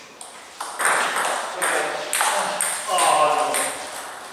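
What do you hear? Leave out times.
Table tennis ball striking bats and the table: a series of sharp, irregular ticks, each with a short ring.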